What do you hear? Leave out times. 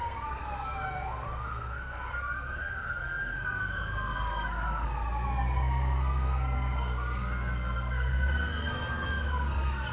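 Several fire engine sirens wailing at once, their rising and falling tones overlapping out of step. Low steady tones join in underneath at times.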